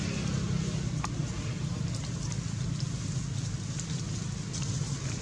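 Steady low rumble of outdoor background noise, with a faint click about a second in.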